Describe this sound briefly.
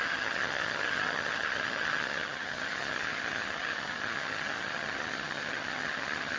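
Waterfalls: a steady rush of falling water.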